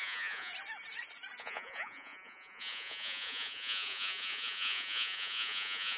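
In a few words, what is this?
power tools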